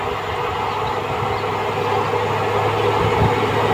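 LTG Cargo diesel locomotive 15D-110 approaching at the head of a freight train, its engine running with a steady low hum that grows louder as it nears.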